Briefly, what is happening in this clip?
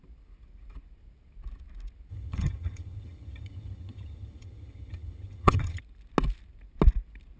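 Wooden nest box being set into a chainsawed cavity in a dead tree: scattered wooden thumps.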